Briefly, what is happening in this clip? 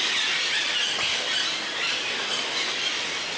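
Dense chorus of forest birds and insects: a steady mass of high, scratchy chirping and calling.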